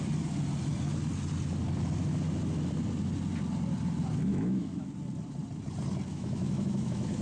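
Open sports cars' engines running with a low rumble as a TVR roadster and then a Cobra-replica roadster pull slowly past, with a brief blip of revs about four and a half seconds in. Voices of onlookers chatting.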